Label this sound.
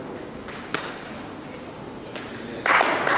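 badminton racket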